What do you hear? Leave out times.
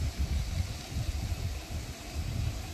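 Pork belly sizzling on a portable gas grill, a steady hiss, with wind buffeting the microphone in low gusts.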